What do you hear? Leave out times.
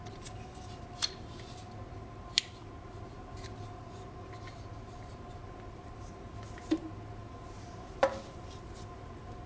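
Plastic clicks and taps as a phone charger and its plug adapter are handled and put down on a table: four short sharp clicks spread through, over a faint steady hum.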